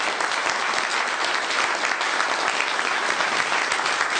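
An audience applauding: many people clapping, dense and steady.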